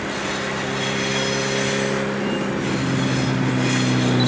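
Diesel locomotive engine running as it approaches, with a steady hum that grows gradually louder.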